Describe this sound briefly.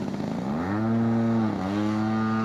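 30cc two-stroke gas engine of an EG Aircraft MX2 RC aerobatic plane, its pitch rising and falling in short surges as the throttle is worked in a low hover near the grass.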